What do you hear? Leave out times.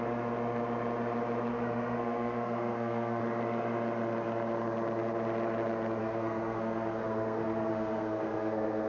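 Petrol engine and propeller of a tandem-wing ground-effect craft running, a steady pitched drone that sinks slightly in pitch.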